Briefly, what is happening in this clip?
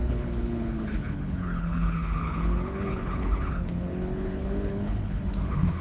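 Scion FR-S's flat-four engine, heard from inside the cabin, revving up and down as the car is driven hard through a cone course.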